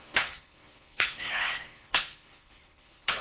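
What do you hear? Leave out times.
Blows landing on a person's body.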